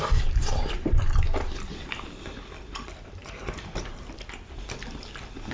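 Close-miked eating with the hands: fingers squishing rice and dal on plates, with wet chewing and mouth sounds as a string of small clicks. A few low thumps come in the first second and a half.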